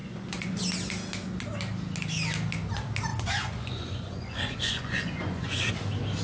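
Pomeranian puppies giving short, high, falling squeaks and whimpers, among a string of sharp clicks, over a low steady hum.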